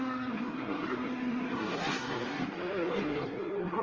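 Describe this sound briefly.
Race car engines at full throttle in two separate passes, each rising in pitch through the gears.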